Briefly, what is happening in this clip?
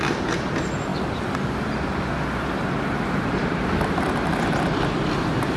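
Steady outdoor background noise, an even rushing haze with no distinct calls or tones.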